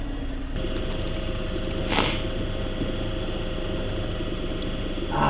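A boat engine running steadily at low trolling speed, a constant hum, with a short rush of noise about two seconds in.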